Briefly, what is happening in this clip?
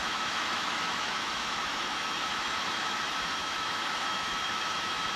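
Helicopter engine and rotor noise, a steady hiss with a few constant high whining tones that neither rise nor fall.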